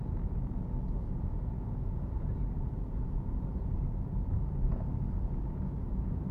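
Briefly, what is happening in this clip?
Car driving slowly on a city street, its engine and tyre rumble heard from inside the cabin as a steady low drone.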